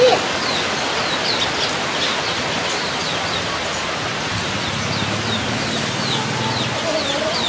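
Rural yard ambience: small birds chirping over and over in short, high, falling notes. A brief louder call comes just after the start, and a wavering call near the end.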